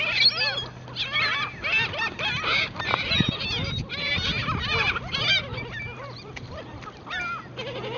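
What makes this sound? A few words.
seagull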